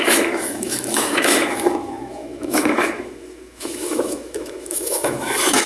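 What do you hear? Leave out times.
Paper forms and a cardboard box being handled: rustling, scraping and light knocks.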